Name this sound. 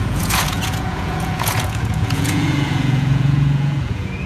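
machine hum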